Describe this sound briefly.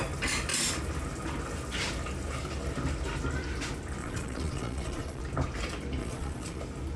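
Kitchen utensils clinking and knocking against dishes and a pot.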